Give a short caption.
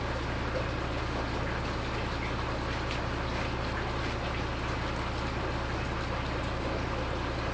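A motor-driven machine running steadily: a constant low hum under a rushing hiss.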